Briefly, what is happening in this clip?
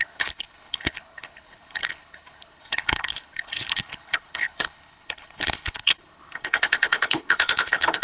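Three-leg puller on a crankshaft pulley being worked.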